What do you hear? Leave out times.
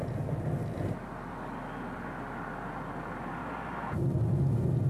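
Car road noise, a low rumble, in several short clips cut together, heard from inside a car driving on a snow-covered road.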